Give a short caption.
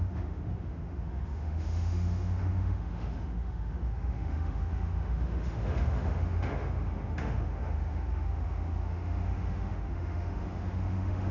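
Heavy diesel engines of dump trucks and a bulldozer running, the drone swelling and easing, with a few knocks.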